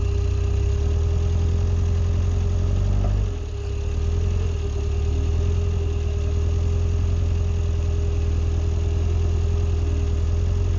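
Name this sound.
vehicle engine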